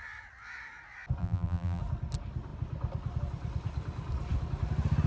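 A small engine runs with a low, even putter. It starts about a second in and grows louder toward the end.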